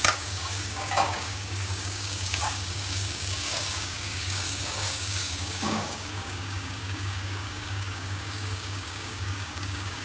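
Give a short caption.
Masala sizzling and frying in a kadai while a spatula stirs it, with scattered clicks and knocks of the spatula against the pan.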